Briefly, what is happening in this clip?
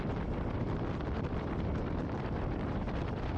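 Wind buffeting the microphone of a motorcycle riding at speed, over the steady running of a Royal Enfield Meteor 350's single-cylinder engine.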